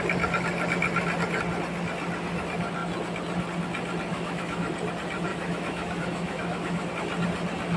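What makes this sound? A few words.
bandsaw sawmill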